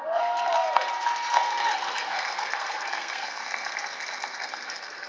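Audience clapping and cheering, with a held cheer over the clapping in the first second or two; the applause dies away gradually over several seconds.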